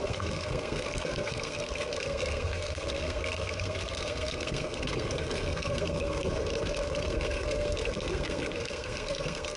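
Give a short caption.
Underwater sound on a scuba dive, heard through the camera's housing: a steady whirring drone.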